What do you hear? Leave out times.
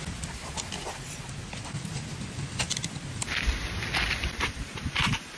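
Close-up handling sounds of hands working matchsticks and a striker strip into a plastic sandal sole: scattered soft clicks, taps and short scrapes.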